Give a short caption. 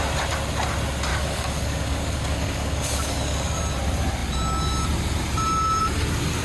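Concrete mixer truck's diesel engine running steadily as concrete slides down its chute, with scattered scrapes and clicks of hand tools working the wet concrete.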